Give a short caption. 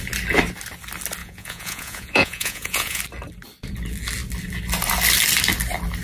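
Crisp wasabi seaweed snack sheets crackling and crunching as a wrap of them is bitten into and chewed.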